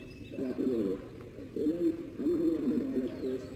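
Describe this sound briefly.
Doves cooing over and over, low soft curved calls following one another, with a few faint high chirps of small birds.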